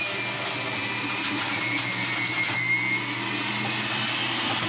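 Electric centrifugal juicer running steadily at speed as celery stalks are pushed down the feed chute and shredded, with rougher grinding in the middle of the stretch.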